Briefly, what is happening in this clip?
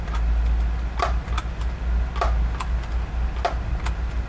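Daisy PowerLine 901 multi-pump air rifle being pumped.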